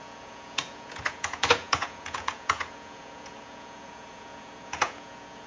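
Computer keyboard typing: a quick run of about eight keystrokes typing a short command, then after a pause a single key press, the Enter key, near the end.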